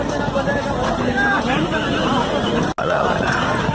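Hoofbeats of a ridden horse galloping on a sand track, with a crowd's voices and shouts throughout. The sound drops out briefly about three seconds in and comes back louder.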